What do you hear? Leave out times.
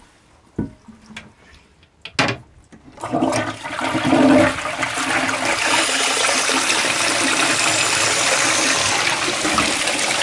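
A few light clicks.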